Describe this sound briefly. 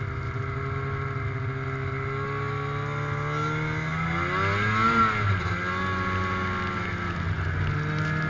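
2006 Arctic Cat Sabercat 700 snowmobile's two-stroke twin engine running under way, its pitch rising and falling with the throttle.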